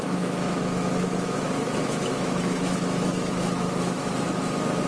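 Riding lawn mower running steadily while mowing grass: a constant engine hum with a thin, steady whine above it.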